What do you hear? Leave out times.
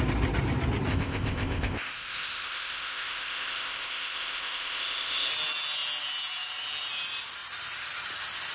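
A handheld angle grinder grinding along the teeth of a steel saw blade: a high, hissing grind that swells and eases over several passes, its motor pitch gliding as it is loaded.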